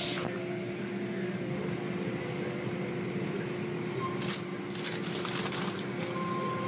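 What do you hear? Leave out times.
Automatic tunnel car wash running, heard from inside the car.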